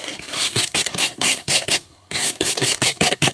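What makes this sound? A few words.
scrubbing brush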